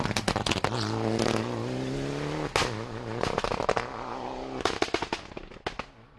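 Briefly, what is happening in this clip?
Mitsubishi Mirage Proto rally car engine accelerating hard. Its pitch climbs and drops back with each gear change, and the exhaust lets off a stream of crackles, pops and bangs.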